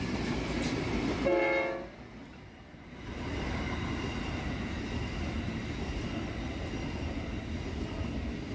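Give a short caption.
A CBH grain train passing.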